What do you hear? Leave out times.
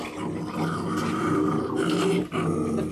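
Rottweiler puppies growling as they tussle over a toy.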